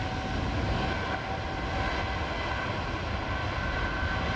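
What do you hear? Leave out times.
A Boeing 777-300ER's two GE90-115B turbofan engines spooling up for takeoff.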